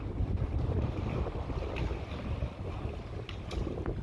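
Wind buffeting the microphone over small waves washing against shoreline rocks, with a few faint clicks near the middle and toward the end.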